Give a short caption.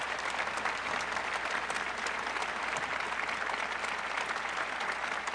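Large crowd applauding steadily, the sound of many hands clapping at once.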